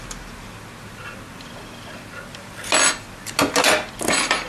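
Metal scissors snipping yarn ends: a quick cluster of four or five sharp metallic clicks starting about three seconds in, after a few seconds of quiet.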